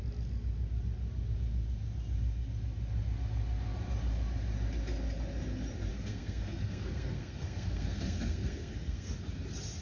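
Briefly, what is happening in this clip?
GMU-30 diesel-electric locomotive passing close at speed, its engine a deep steady rumble.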